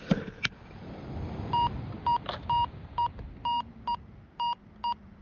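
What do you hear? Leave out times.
Minelab Go-Find 66 metal detector giving a target signal.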